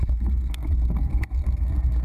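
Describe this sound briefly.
Loud, steady wind buffeting on a bike-mounted camera's microphone over the rumble and rattle of a mountain bike riding fast down a dirt singletrack, with occasional sharp clicks from the bike jolting over roots and stones.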